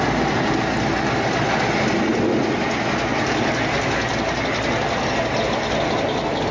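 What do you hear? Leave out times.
Engines of classic American cars and hot rods running low and steady as they roll past one after another at walking pace, with no revving.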